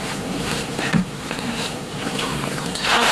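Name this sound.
water splashing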